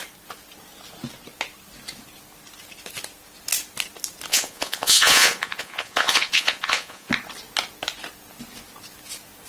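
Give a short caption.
Wrapper of a chocolate surprise egg crinkling and tearing as it is unwrapped by hand, in irregular bursts. Three crackles stand out as louder.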